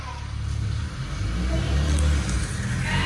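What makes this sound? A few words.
car engine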